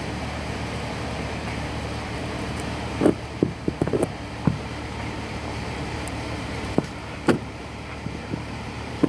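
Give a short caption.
Light irregular taps and scrapes of a plastic welding iron's hot foot working over a melted polyethylene weld bead, over steady background noise.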